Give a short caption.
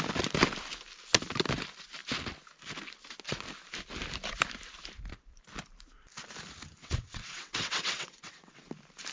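Irregular crunching and rustling in snow: footsteps and gear and cut logs being handled, in uneven bursts with no steady tone.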